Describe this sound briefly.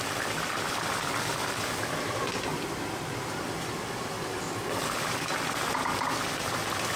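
Chicken pieces in sauce simmering in a frying pan, a steady bubbling hiss, with a few short clinks of the glass lid and a spoon against the pan as it is stirred.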